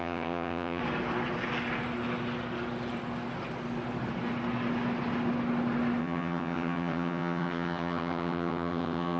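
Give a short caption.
A sustained electrical arc at a failed substation transformer.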